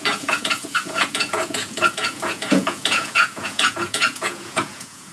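A spatula scraping and tapping against a frying pan while food is stirred and turned: a quick, irregular run of clicks and scrapes.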